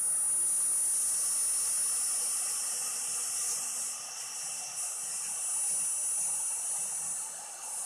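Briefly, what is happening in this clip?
CNC router spindle running at high speed with a steady high whine, its small end mill cutting into plywood with a hissing rasp.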